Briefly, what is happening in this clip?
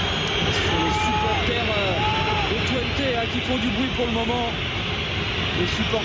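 Football stadium crowd chanting.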